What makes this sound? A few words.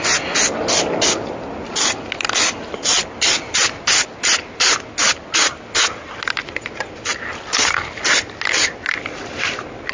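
spray can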